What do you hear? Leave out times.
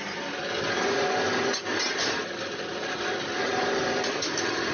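Factory workshop noise of power tools and machinery working metal, a shifting hum over a noisy background, broken by scattered sharp knocks and clicks.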